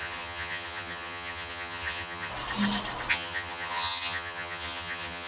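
Nylon paracord rustling and rubbing as hands thread it through a knot and pull it snug, a soft scratchy friction sound. A single sharp click about three seconds in and a louder brief swish of cord about a second later.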